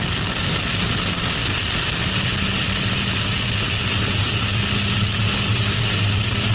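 A Toyota MR-S's 1ZZ-FE 1.8-litre four-cylinder engine, on its stock exhaust, running hard at track speed. The engine note firms up about halfway through as the car picks up speed out of a corner. Heavy wind rush fills the open cockpit.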